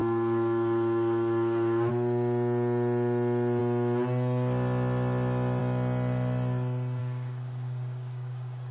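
Loudspeaker driving a Kundt's tube with a loud, low tone rich in overtones, shifting pitch in small steps a few times. About six and a half seconds in, the upper overtones drop away and the tone slowly fades. The tube is being driven near its lowest (n=1) resonance, where the beads inside churn into a thick moving wall.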